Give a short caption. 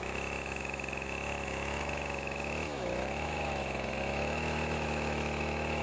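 Stihl two-stroke chainsaw engine running steadily at idle, not cutting, its pitch wavering slightly.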